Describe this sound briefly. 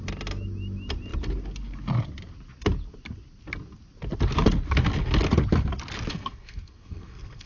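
Knocks and clicks of a man moving with fishing gear on the deck of a bass boat.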